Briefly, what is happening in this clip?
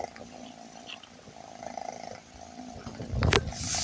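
A Scottish Fold cat purring softly, the purr swelling and fading with its breaths.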